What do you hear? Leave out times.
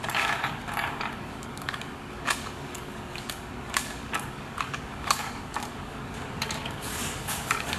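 Irregular sharp metallic clicks and clinks of small metal gun parts being handled on a workbench, over a steady low hum.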